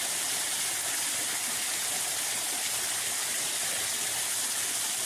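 Small waterfall spilling off a rock ledge onto wet stone: a steady, hissing rush of falling water.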